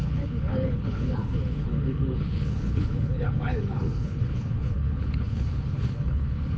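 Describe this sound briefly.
Busy outdoor market ambience.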